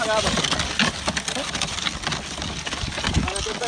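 Small wooden cart drawn by two yoked rams moving along a dirt road: scattered knocks and clicks from the cart and hooves, with one sharp click about a second in.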